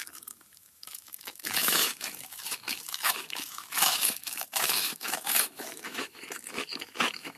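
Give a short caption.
Close-miked eating: crunchy bites and chewing of spicy mala xiang guo stir-fry, including a shrimp. There are many short crunches.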